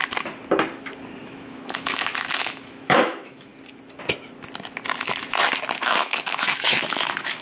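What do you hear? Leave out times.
Trading card pack's foil wrapper crinkling and crackling as it is handled and torn open.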